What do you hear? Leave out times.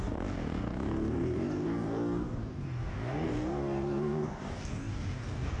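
2020 Yamaha YZ450F motocross bike's single-cylinder four-stroke engine, heard from on the bike while it is ridden hard around a dirt track. The engine revs up and drops back again and again, rising and falling through the gears and into corners.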